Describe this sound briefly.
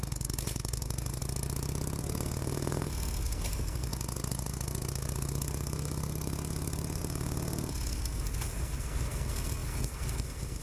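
Harley-Davidson Shovelhead FLH's V-twin engine running.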